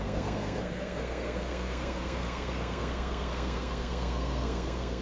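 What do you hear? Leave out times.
Vespa PS 150 two-stroke scooter engine running while riding, with wind and road noise.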